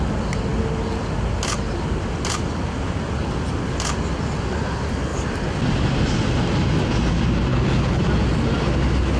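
Outdoor background noise with a steady low rumble. Three sharp clicks come about one and a half, two and a half and four seconds in, and the rumble grows louder about five and a half seconds in.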